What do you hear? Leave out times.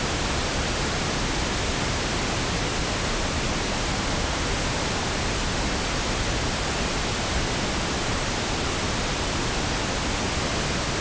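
Steady, even hiss of noise spread across all pitches.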